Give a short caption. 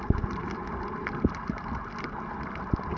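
Underwater ambience picked up by a camera in its housing: a steady, muffled rush of water with scattered sharp clicks and knocks.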